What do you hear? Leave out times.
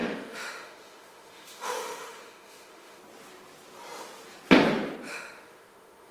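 Repeated kettlebell jerks with an 18 kg kettlebell.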